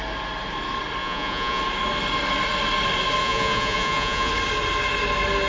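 ScotRail Class 385 electric multiple unit pulling into the platform. Its running noise carries steady whines and a lower tone that slowly falls in pitch, growing a little louder.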